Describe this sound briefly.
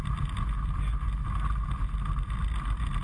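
Kitfox Series 5 light aircraft's engine and propeller running steadily at a constant pitch, heard loud from inside the cockpit.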